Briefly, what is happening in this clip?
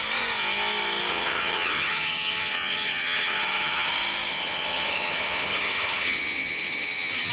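Flexible-shaft rotary tool with a burr grinding into a horse's hoof wall, cutting away the horn to reach a keratoma. It runs as a continuous whine that dips and recovers in pitch several times as the burr bites into the horn.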